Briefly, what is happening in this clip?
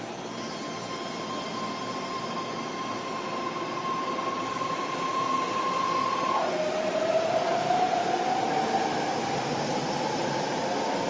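An eight-car BART subway train pulls out of an underground station.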